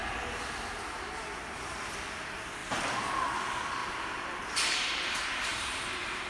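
Ice hockey rink ambience during play: skates on the ice and a general murmur in the arena. There is a sharp knock about two and a half seconds in, and a burst of high hiss about four and a half seconds in.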